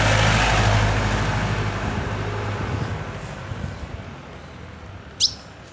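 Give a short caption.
A motor vehicle passes on the street over a low engine hum.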